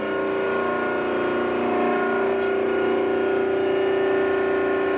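Hydraulic press power unit (electric motor and pump) starting abruptly and running steadily with a constant hum and whine.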